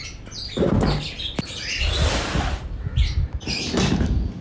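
Suitcases being set down and moved about on a tiled floor: a few knocks and bumps, the loudest about a second in, and a longer scraping rush of noise about two seconds in.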